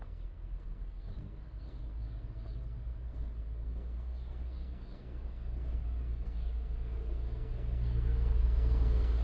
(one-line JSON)
{"title": "Cuenca, Cuenca, España - #SoundwalkingCuenca 2015-11-27 A soundwalk through the San Antón quarter, Cuenca, Spain", "date": "2015-11-27 12:54:00", "description": "A soundwalk through the San Antón quarter in the city of Cuenca, Spain.\nLuhd binaural microphones -> Sony PCM-D100", "latitude": "40.08", "longitude": "-2.14", "altitude": "937", "timezone": "Europe/Madrid"}